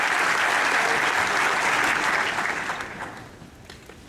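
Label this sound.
audience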